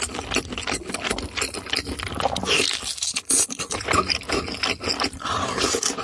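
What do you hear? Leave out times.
Crunching and chewing of sauce-glazed fried chicken: irregular crisp crackles from the coating as it is bitten and chewed, with wet, sticky mouth sounds between them.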